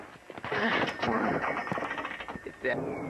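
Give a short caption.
Indistinct voices and short calls.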